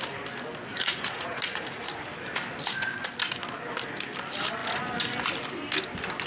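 Poker chips clicking against each other as players handle and riffle their stacks: irregular sharp clicks, several a second, over faint room chatter.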